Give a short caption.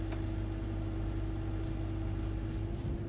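Diesel engine of a compact construction machine running steadily, with scattered sharp clicks and knocks.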